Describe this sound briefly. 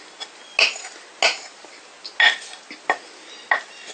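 A utensil scraping and tapping against a glass mixing bowl as thick gravy mix is worked out of it into the crockpot.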